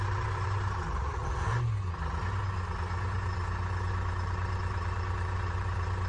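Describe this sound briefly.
Detroit Diesel two-stroke diesel engine running steadily, heard from inside the truck's cab. Its note dips briefly a few times.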